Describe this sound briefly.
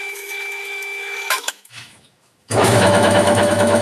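Pillar drill running and boring a metal plate with a twist drill, with a steady whine. It is heard in several short stretches broken by silent gaps.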